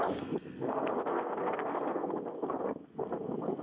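Wind buffeting the microphone: an uneven rushing that dips briefly about three seconds in.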